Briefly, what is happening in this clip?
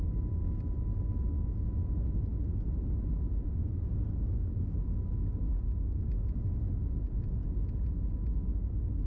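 Airbus A321neo turbofan engines spooling up to take-off thrust, heard from inside the cabin.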